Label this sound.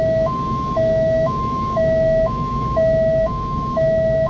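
siren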